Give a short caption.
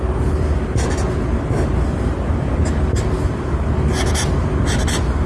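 Sharpie marker drawing on lined notebook paper.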